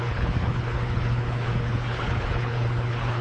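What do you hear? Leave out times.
Multirotor drone propellers humming steadily, a strong low hum with fainter steady tones above it, mixed with gusting wind that rushes and buffets underneath.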